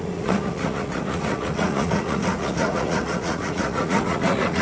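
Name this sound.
hand saw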